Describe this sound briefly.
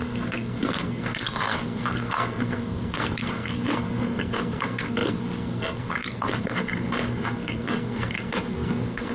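Close-miked chewing of kohakutou, Japanese crystal candy cubes.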